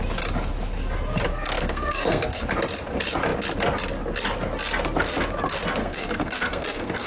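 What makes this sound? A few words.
ratchet wrench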